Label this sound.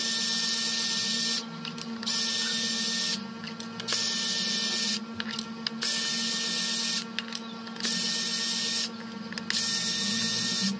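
electric screwdriver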